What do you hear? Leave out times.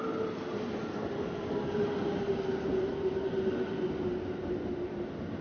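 Keio Line electric commuter train running into the platform and braking to a stop.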